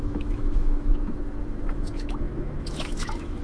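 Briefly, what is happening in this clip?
A crappie splashing in a boat's livewell as it is dropped into the water.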